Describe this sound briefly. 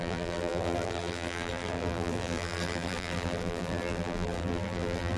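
Freight train passing close: loaded covered hopper cars rolling by, their wheels squealing on the curve in brief high-pitched bursts.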